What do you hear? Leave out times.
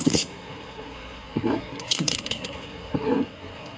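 Scattered handling noises of a glass hot sauce bottle: taps, scrapes and rubbing as it is stood on a countertop, its plastic cap touched, and lifted again.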